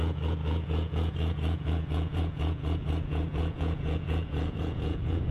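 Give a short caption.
Fendt Favorit 926 tractor's six-cylinder turbodiesel running steadily as the tractor drives.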